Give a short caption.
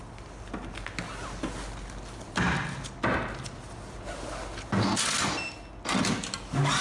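Tabletop automatic banding machine cycling again and again as bundles are fed in.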